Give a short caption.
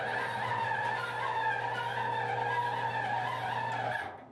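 Old sectional garage door rolling up with steady squealing and creaking of metal on metal, over a steady low hum.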